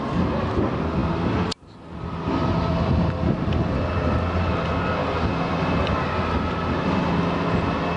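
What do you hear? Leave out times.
Wind buffeting the microphone over a steady low engine hum.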